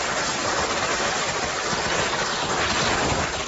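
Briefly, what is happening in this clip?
A quick run of thumps from a hardcover textbook handled close to the microphone.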